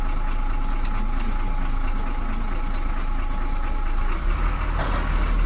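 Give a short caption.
Vehicle engine idling, heard from inside the cabin.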